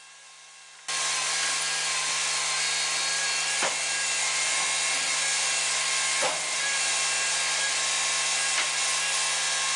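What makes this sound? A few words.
machinery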